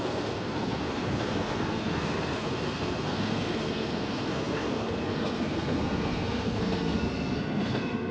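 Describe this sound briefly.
Double-stack intermodal freight cars rolling past at close range: a steady, loud rumble and clatter of steel wheels on the rails.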